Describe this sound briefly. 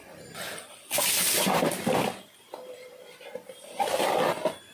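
Rustling and knocking as things are handled close to the microphone.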